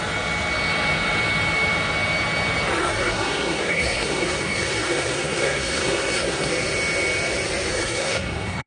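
Self-serve car wash equipment running: a steady, loud rushing hiss with a thin high whine. The sound shifts slightly about three seconds in and cuts off abruptly near the end.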